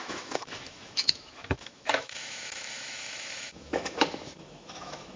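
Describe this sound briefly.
Scattered clicks and knocks.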